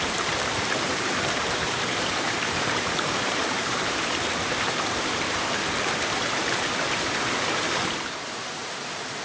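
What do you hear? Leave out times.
Waterfalls pouring, a steady rush of falling water heard from one fall after another.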